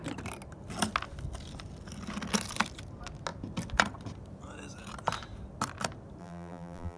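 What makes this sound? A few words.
wind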